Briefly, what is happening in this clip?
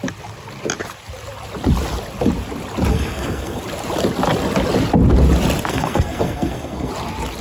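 Water rushing past a plastic sit-on-top kayak as it drifts quickly through a shallow riffle.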